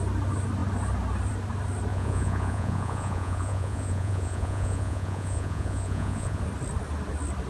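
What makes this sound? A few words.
insect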